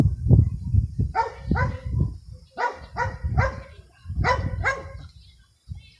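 Black-and-white Scottish shepherd dog barking in short, high yips, about eight in groups of one to three, over a low rumble.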